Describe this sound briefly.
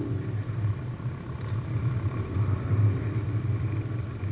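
Steady low motor hum.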